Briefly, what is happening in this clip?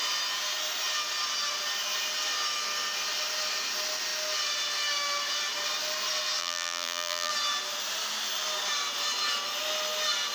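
Metabo KFM 15-10 F electric edge-bevelling milling machine running under load, its cutter milling a chamfer along the edge of a steel beam.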